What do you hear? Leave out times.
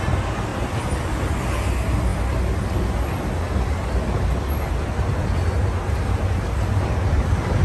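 Steady low rumble of street traffic and city noise.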